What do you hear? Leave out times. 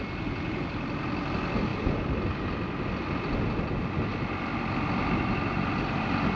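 Isuzu NPS 4x4 truck's diesel engine and tyres on a dirt track as it tows an off-road caravan up and past.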